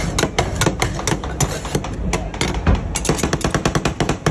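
Two steel spatula scrapers chopping mango ice cream on a steel rolled-ice-cream pan: an uneven clatter of metal-on-metal clacks that quickens after about three seconds.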